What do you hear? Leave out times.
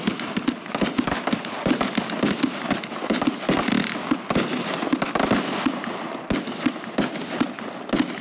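Aerial fireworks firing in a steady barrage: launch thumps and bursts overhead.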